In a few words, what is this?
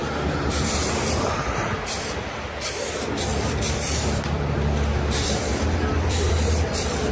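spray can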